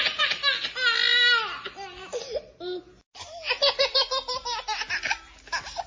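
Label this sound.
baby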